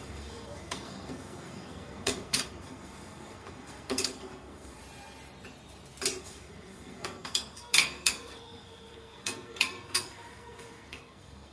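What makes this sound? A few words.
spanner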